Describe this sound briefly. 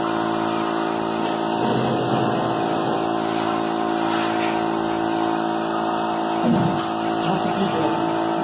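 Steady hum of a running machine motor, holding several steady tones throughout, with a few brief knocks scattered through it.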